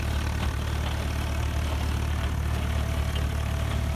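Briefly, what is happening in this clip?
Swaraj 855 tractor's diesel engine running steadily under load, driving a Maschio mulcher that shreds standing cotton stalks, with a dense rush of chopping and scattered sharp cracks from the stalks.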